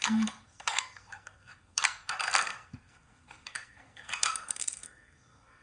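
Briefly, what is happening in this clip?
Irregular clicks, taps and short clattering scrapes of plastic Lego toys being handled and moved about on a hard tile floor, close to the microphone.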